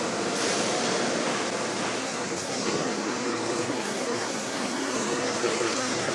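A 5000-ton hydraulic forging press and its hydraulic system running steadily and loudly while forging a red-hot workpiece. Brief hissing surges come about half a second in and again near the end.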